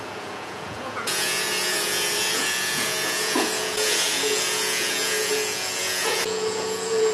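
An electric power tool working wood, starting about a second in: a steady machine hum under a loud hiss, with a sharp knock near the end.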